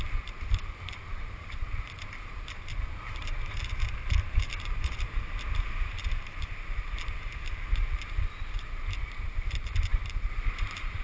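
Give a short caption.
Bicycle rolling over cobblestones: a constant jolting rumble and rattle carried through the camera mount.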